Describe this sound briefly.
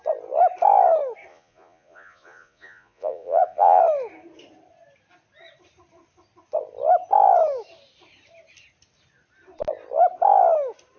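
Male spotted dove cooing.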